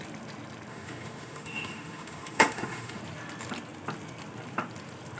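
Prawn and potato curry in a yogurt-mustard gravy simmering gently in a pan on low flame, a soft steady bubbling, with a spatula clicking against the pan once sharply and a few times more lightly.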